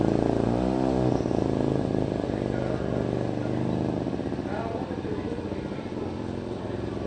Albarrada, Mompós, Bolívar, Colombia - Barco
Un planchón turístico pasa por el río. Unos niños en la rivera persiguen a un buitre herido.
Depresión Momposina, Bolívar, Colombia